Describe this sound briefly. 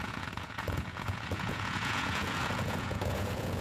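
Kerala temple-festival fireworks (vedikkettu) going off in a dense, continuous barrage of crackling bangs.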